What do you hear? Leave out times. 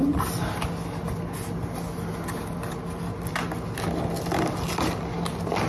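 Hands working at a cardboard shipping box to get it open.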